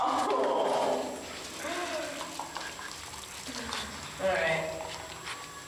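A person's wordless voice, loud at first and fading away about half a second in, followed by two quieter vocal sounds, the second about four seconds in.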